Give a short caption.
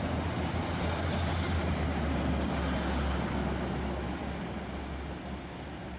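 Class 156 Sprinter diesel multiple unit moving through the platform.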